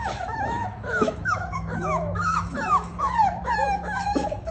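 A pen of young puppies whining together: many short, high whines, often falling in pitch and overlapping, over a steady low hum.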